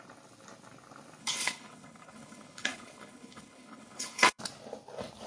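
A metal spoon clinking and scraping against a plate and a pan, a few separate clinks at first and busier clatter near the end, over the low steady bubbling of a simmering pot.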